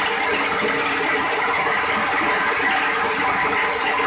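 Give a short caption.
Steel hammer mill, belt-driven by an electric motor, running steadily while grinding grain into meal: a constant hum under a dense mechanical rattle.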